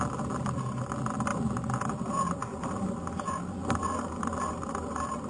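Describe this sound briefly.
Mongoose Tyax Elite mountain bike rolling along paved ground.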